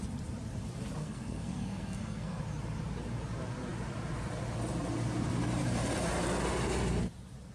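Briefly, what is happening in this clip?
A motor vehicle running close by.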